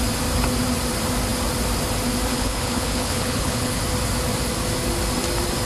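Steady hiss with a faint low hum, the background noise of a computer recording setup, and a couple of faint clicks.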